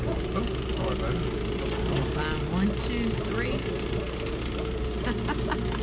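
Farm utility vehicle's engine running steadily, a continuous low hum.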